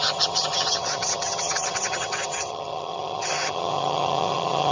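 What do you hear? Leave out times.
A compressed-air blow gun hissing in short blasts and longer bursts as it blows dust out of a chainsaw's air filter and engine housing. A steady motor hum runs underneath.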